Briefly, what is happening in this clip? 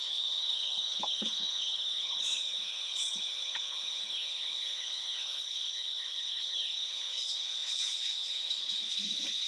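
Steady high-pitched drone of a forest insect chorus, with scattered faint clicks and ticks.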